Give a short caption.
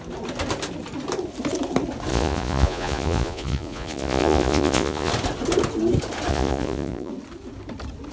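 Domestic pigeons cooing in a wooden loft, with wings flapping as birds take off and land.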